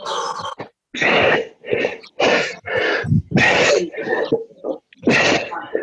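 A person breathing hard from exertion during a dumbbell workout: a quick run of loud, forceful puffs and gasps close to the microphone, about one or two a second.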